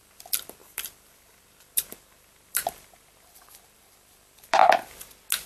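An empty plastic pudding cup being handled and set down: scattered light clicks and taps of plastic, with a sharper cluster of knocks about four and a half seconds in and two more shortly after.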